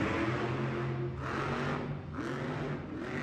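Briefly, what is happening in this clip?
Monster truck engine revving hard, its pitch rising and falling with throttle bursts.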